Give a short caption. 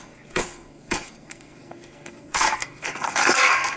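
Kitchen knife chopping king crab pieces on a wooden chopping block.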